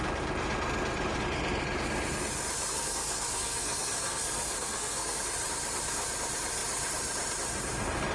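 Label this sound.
air hiss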